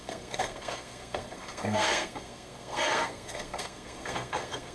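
Metal fork cutting through a baked pasty's crust on a ceramic plate: soft scraping with light clicks of the fork against the plate, and short louder scrapes about two and three seconds in.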